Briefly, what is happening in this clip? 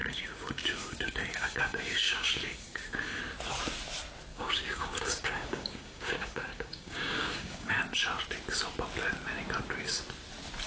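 A man whispering close to the microphone, with small clicks and handling noises as he turns a flatbread-wrapped shashlik in his hands.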